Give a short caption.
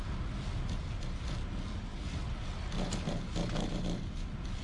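City street traffic, with cars passing a moving bicycle and a steady low rumble throughout.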